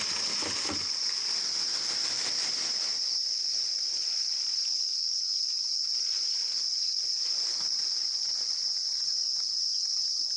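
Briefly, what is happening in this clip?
A dense chorus of farmed crickets chirping, a steady high-pitched trill.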